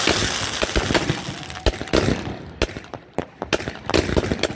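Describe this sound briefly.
Close-range fireworks cake (multi-shot battery) firing: a rapid, irregular string of sharp launch bangs and breaks, with a few stretches of hissing from fountain and comet tails.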